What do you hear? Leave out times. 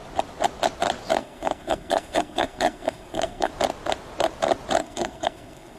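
Beaver gnawing a tree trunk.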